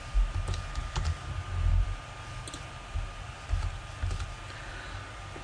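A few scattered clicks of a computer keyboard and mouse, with some light dull knocks, over a faint steady high-pitched whine.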